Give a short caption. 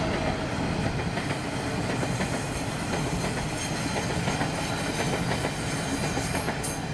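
Level-crossing warning bell ringing steadily.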